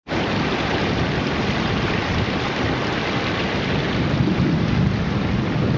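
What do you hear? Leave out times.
Wind buffeting the microphone with a heavy low rumble, over the steady wash of surf breaking on a reef.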